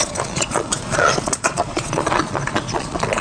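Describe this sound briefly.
Close-miked eating sounds: chewing, with wet, sticky mouth clicks and smacks from saucy chicken pieces and wide noodles, coming as a dense run of small clicks.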